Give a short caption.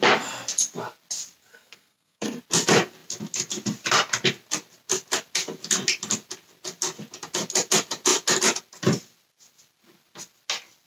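Screws being turned by hand with a screwdriver into the plastic body of a Dyson Cinetic Big Ball vacuum cleaner, with parts being handled. The sound is rapid clicking and scraping in bursts, broken by short pauses.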